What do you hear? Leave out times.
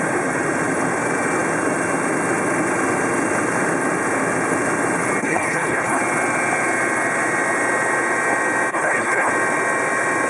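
Helicopter cabin noise: the steady turbine whine and rotor drone of a pilot-transfer helicopter heard from inside.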